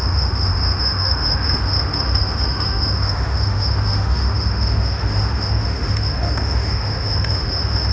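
Crickets trilling steadily in a high, unbroken tone, over a steady low rumble.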